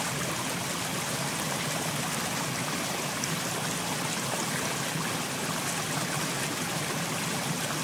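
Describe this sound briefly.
A steady, even rushing noise, like running water, with no breaks or distinct calls.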